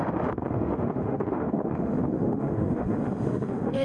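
Wind buffeting the microphone: a loud, unsteady low noise that covers the street sounds.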